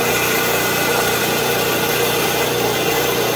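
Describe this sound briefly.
Small band saw running steadily and cutting through a hardwood block, its sound swelling a little as each cut goes through the wood.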